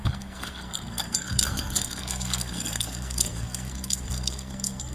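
Many quick metallic clicks and clinks, irregular and overlapping, over a steady low engine hum.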